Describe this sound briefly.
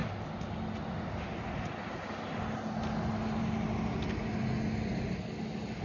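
An engine running steadily.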